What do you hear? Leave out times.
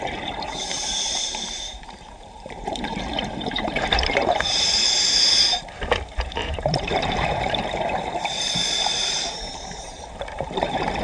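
A scuba diver breathing through a regulator underwater.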